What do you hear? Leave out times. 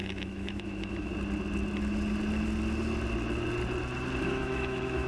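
Rotax Max 125cc two-stroke kart engine at racing speed, revs climbing on each straight and dropping as it brakes for the corners, several times over. A steady high whine runs through it.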